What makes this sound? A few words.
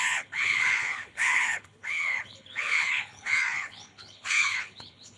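crow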